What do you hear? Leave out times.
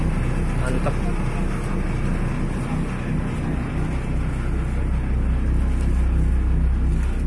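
A bus's diesel engine idling steadily, heard from inside the passenger cabin, with people's voices in the background.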